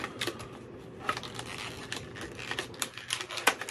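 Crinkly plastic packaging being handled and pulled open, with scattered light clicks.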